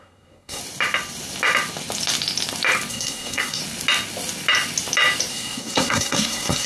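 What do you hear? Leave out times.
Coconut pieces sizzling in hot coconut oil in a stainless-steel pan as they are added and stirred with a wooden spatula, a steady hiss with many sharp crackles and pops.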